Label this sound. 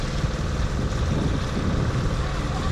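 boat engine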